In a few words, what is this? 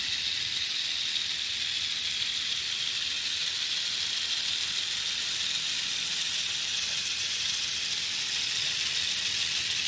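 toy motor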